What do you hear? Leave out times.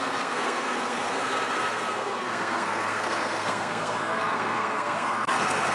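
John Deere tractor engine running steadily under load, pulling a disc harrow through tilled soil.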